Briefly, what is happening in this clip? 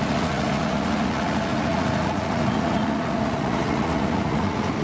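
Heavy diesel lorry engines passing close by on a road. The first lorry's engine runs steadily.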